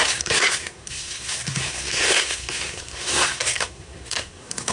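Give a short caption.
Hands kneading and squeezing a fluffy, crumbly pink slime, making irregular crackling, squishing sounds as it is pressed and torn apart.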